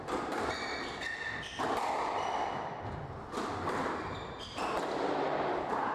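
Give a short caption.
A squash rally: the ball striking rackets and the court walls again and again at irregular intervals, echoing in the enclosed court, with short high squeaks of shoes on the wooden floor.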